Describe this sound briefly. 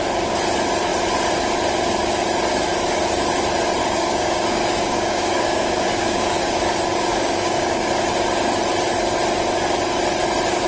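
Air compressor for a paint spray gun running steadily, a constant motor hum with no change in pitch or level.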